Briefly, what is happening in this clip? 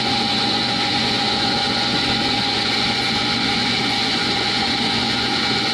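CNC milling machine running a turning cycle: the spindle spins an aluminum pulley while a lathe tool bit clamped in the vise cuts a shallow arc across its rim.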